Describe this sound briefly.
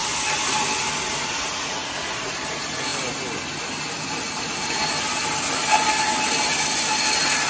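Band sawmill running, its blade cutting lengthwise through a large log with a steady noise.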